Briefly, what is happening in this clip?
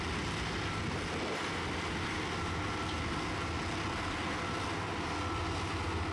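Diesel engine of heavy earthmoving machinery running steadily, with a deep, constant engine note.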